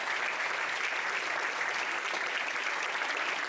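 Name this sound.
applause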